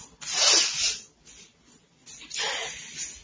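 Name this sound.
hiss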